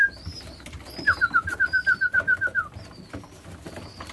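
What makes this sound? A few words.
bird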